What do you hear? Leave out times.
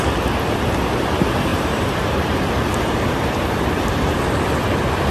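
A steady rushing noise of rain and distant falling water, with a few faint high ticks.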